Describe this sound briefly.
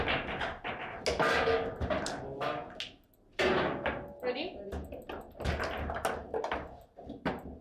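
Table football play: the ball cracking off the plastic players, rods knocking and clacking, and sharp shots banging around the table in irregular bursts. There are a few brief lulls when the ball is out of play.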